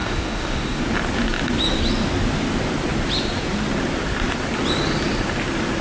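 A bird calling three times, short whistles that sweep upward, over a steady outdoor background hiss, with a few faint clicks.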